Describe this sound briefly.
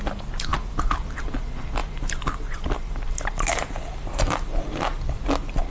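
Close-miked biting and chewing of a purple round dessert: a steady run of quick, crisp crunches.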